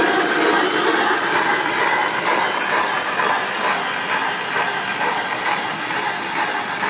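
Homemade horse stall bedding sifter shaking, a continuous mechanical rattle and clatter.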